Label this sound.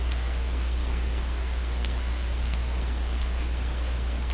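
computer mouse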